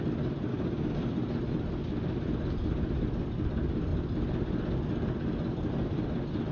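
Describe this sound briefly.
ALCO switcher locomotive diesel engine idling steadily, a low even hum.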